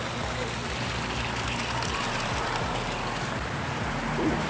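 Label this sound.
ambient noise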